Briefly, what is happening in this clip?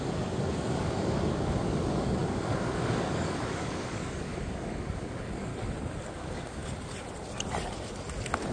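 Ocean surf breaking and washing up the beach, swelling and fading with each wave, with wind buffeting the microphone.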